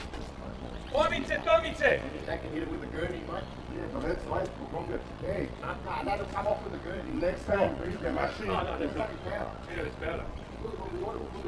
neoscenes: birds and construction workers
Bundoora VIC, Australia